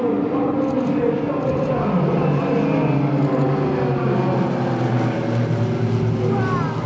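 Piston engines and propellers of a three-plane aerobatic formation, a steady drone whose pitch drifts slowly as the planes fly overhead.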